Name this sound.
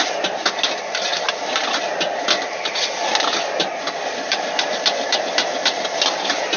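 wok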